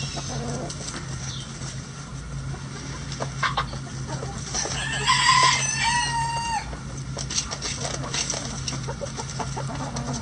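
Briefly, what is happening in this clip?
A flock of backyard hens clucking softly as they peck at feed.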